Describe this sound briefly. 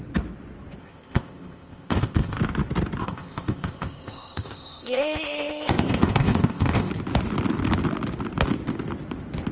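Aerial fireworks shells bursting over water.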